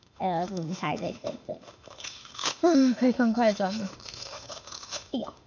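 Mostly a woman's voice talking, with the clear plastic bags of squishy bread toys crinkling as they are handled, loudest between her phrases a little past the middle.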